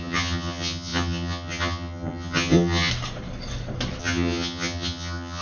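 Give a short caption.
Wet squelching and smacking of bare hands mixing rice with oily mutton curry on steel plates, mixed with chewing and lip-smacking, in many short irregular clicks and squishes.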